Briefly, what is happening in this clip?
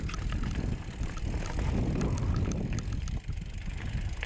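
Mountain bike riding down a dirt trail: wind buffets the microphone and the tyres rumble over the ground, swelling and easing, with many small rattling clicks.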